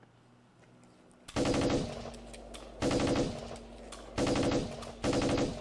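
Four short bursts of machine-gun fire, each about half a second of rapid shots, the first a little under one and a half seconds in and the others following at roughly one-second gaps.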